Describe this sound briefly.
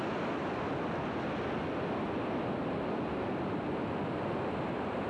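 Steady rushing noise of ocean surf, mixed with wind on the microphone.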